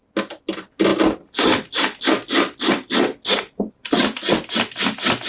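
Cordless driver running two screws into a refrigerator's sheet-metal cover panel: a rasping sound that pulses about three times a second, in two runs with a short break about four seconds in.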